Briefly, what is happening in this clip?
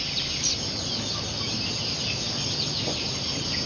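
Insects trilling steadily in a high-pitched, pulsing chorus, with chickens calling now and then.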